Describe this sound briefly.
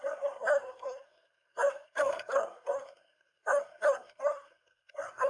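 Dog barking over and over, in single barks and quick runs of two to four with short pauses between.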